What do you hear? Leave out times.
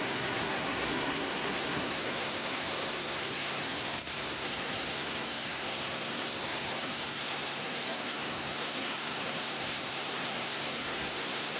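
Small waterfall of white water pouring down a rock chute, a steady rushing noise.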